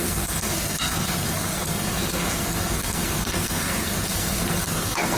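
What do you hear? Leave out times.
Shankarpali dough pieces deep-frying in hot oil in an aluminium kadhai, a steady sizzle. A slotted metal spatula stirs them.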